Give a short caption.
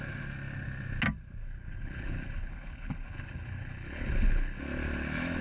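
Enduro dirt bike engine running at riding speed, with clatter from the bike over the rough track.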